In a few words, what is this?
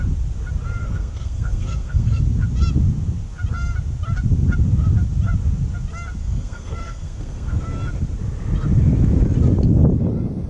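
goose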